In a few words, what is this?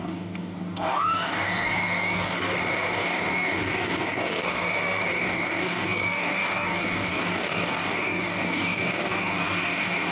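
hand mixer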